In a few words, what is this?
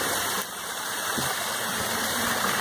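waterfall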